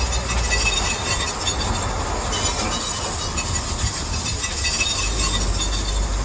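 Steady road noise heard inside a moving car: a low rumble with hiss above it.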